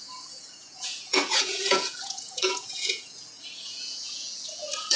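A metal spoon clinking and scraping against metal cooking pots as chicken-and-potato curry is scooped out and spread over rice, with about four sharp clinks, the loudest about one and a half seconds in and another near the end.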